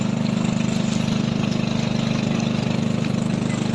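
A small motorboat's engine running steadily, with a fast, even pulsing.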